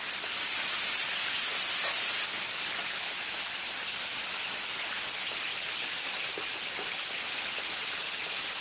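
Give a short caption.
Heavy rain pouring down in a steady, even hiss, with water running over hail-covered ground.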